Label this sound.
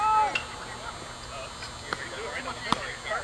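softball bat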